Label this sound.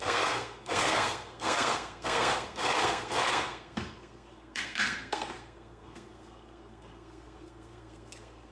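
scraping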